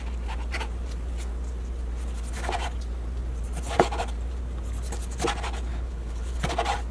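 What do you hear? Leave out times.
Kitchen knife slicing through tomatoes and knocking on a wooden cutting board.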